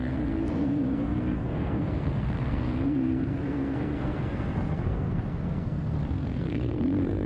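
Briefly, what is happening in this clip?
Motocross bike engines revving hard and falling off again and again as the bikes accelerate around a dirt track, over a continuous low rumble.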